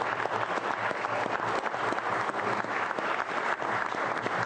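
Applause: a roomful of people clapping steadily.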